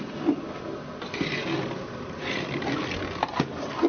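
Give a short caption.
Long-handled metal ladle stirring and scraping thick rava kesari in a large aluminium pot, with scattered sharp knocks of the ladle against the pot.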